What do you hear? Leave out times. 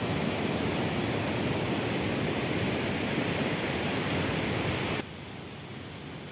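Steady rush of a swollen, muddy river torrent pouring over boulders.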